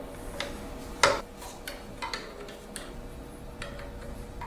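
Scattered small metallic clicks and taps of a wrench and fuel-line fittings being handled on an engine, with one louder click about a second in.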